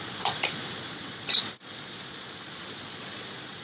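Small plastic clicks from a Revlon Lip Butter lipstick tube and its cap being handled: two quick clicks about half a second in and a slightly longer click a second later, over faint room hiss.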